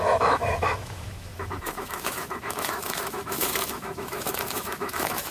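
A search dog panting hard as it moves, with quick scuffing and crunching steps over debris.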